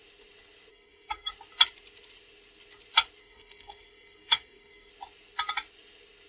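A round metal gauge body clicking and knocking against the edges of a hand-filed hole in a metal dash plate as it is pushed in and turned for a test fit. Scattered sharp clicks and taps, with a quick run of them about one and a half seconds in and a short cluster near the end.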